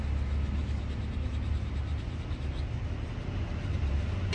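Steady low rumble of a running motor in the background. Near the end comes one short metallic clink with a brief ring, as gloved hands handle the aluminium crankcase cover of a Honda Super Cub engine.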